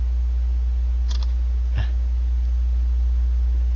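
Steady low electrical hum on the microphone, with a short clicking about a second in and one more click about two seconds in, as a smartphone camera takes a photo.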